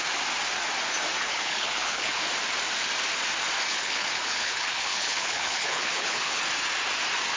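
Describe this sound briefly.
Heavy tanker trucks rolling slowly past on a wet road in the rain: a steady, even hiss of rain and tyres on wet tarmac, with the trucks' engines underneath.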